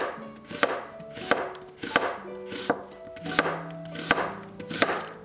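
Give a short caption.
Chef's knife slicing an onion on a cutting board.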